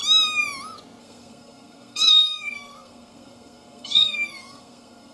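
A young kitten mewing: three high-pitched mews about two seconds apart.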